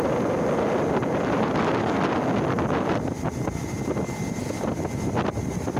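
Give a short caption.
Taiwan Railway E200-series electric locomotive (E225) moving slowly out of the station at the head of a passenger train: a loud, steady motor hum and rolling rumble.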